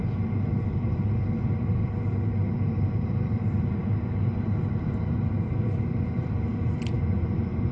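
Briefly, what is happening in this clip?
Electric motor driving a potter's wheel, running with a steady, even hum while a clay cooking pot spins on it.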